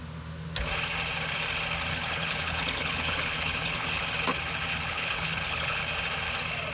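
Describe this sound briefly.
A mini lathe trimming a spent 5.56 brass rifle case.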